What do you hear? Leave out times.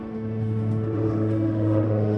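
An engine running steadily, its pitch shifting up a little a couple of times.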